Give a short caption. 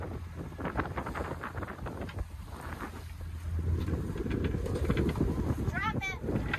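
Wind buffeting the microphone aboard a small outboard-powered boat.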